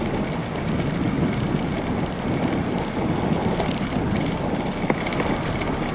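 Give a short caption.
Steady wind rush on the microphone of a moving bicycle.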